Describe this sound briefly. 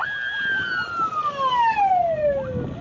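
A vehicle siren gives three short beeps.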